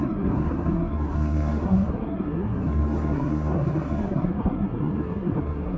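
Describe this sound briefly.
Nankai 1000 series electric train running at speed, heard from inside the car: a steady rumble of wheels on rail, with a few short knocks.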